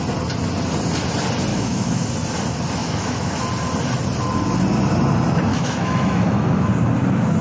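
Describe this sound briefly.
Wheel loader working gravel: its diesel engine runs hard, rising and falling under load as it scoops and lifts, with gravel pouring from the bucket into a dump truck. A reversing alarm beeps in several stretches.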